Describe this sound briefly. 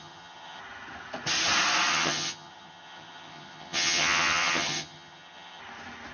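LONGSN LSN-RC6 automatic bottle-neck trimming machine cycling on plastic bottles.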